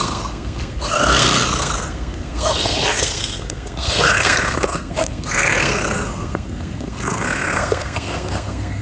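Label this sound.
breathing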